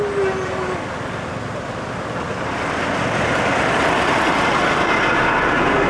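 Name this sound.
road traffic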